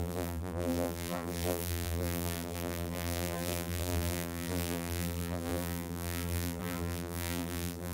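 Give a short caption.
Hand and cloth rubbing over the surface of a folding foam play mat in repeated wiping strokes.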